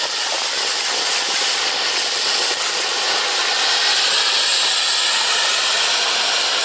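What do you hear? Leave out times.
A Winda 'Dino-Might' consumer firework fountain burning.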